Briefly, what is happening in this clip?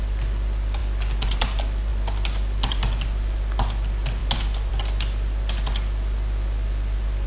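Computer keyboard being typed on in several short bursts of keystrokes with pauses between, over a faint steady low hum.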